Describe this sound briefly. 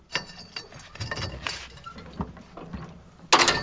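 Steel transport chains clinking and rattling on a wooden trailer deck as a lever-type chain binder is worked tight with a long cheater bar. A string of separate metal clanks.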